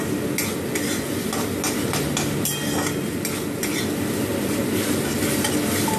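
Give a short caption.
A metal spatula stirring and scraping masala around a kadai, with frequent irregular clicks where it knocks the pan, over a steady sizzle of frying.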